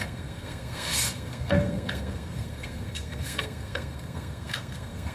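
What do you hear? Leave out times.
Upper control arm of a 1989 Dodge D100 front suspension being worked into place on the frame by hand: irregular metal clunks, knocks and scrapes, some with a short ring.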